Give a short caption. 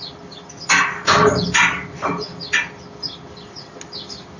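Small birds chirping over and over in short, high, falling notes, with a few louder knocks breaking in.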